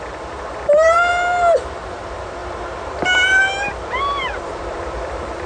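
Snowshoe Siamese cat meowing: a long, loud meow about half a second in, a shorter meow in the middle, then a brief, higher mew that rises and falls.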